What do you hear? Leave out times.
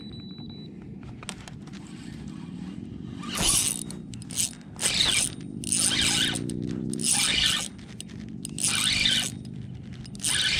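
A bass being fought on light spinning tackle from a kayak.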